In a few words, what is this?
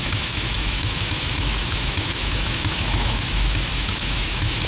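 computer keyboard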